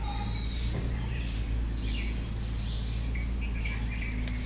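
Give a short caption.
Birds chirping and calling in the surrounding trees.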